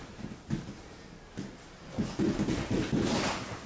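Wrestling shoes stepping on a wrestling mat, then a flurry of scuffs and thuds as two wrestlers lock up in a front headlock, loudest about three seconds in.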